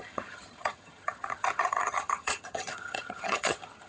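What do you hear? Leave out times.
Scissors trimming the edge of a paper-covered journal cover: a run of irregular snips and paper rustling as the blades work along the glued edge.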